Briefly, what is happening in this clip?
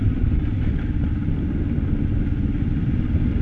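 Kawasaki KLE 500's parallel-twin engine running at a steady, near-constant pitch while the motorcycle rides over a loose gravel trail, heard from on the bike over a dense rumble of wind and tyre noise.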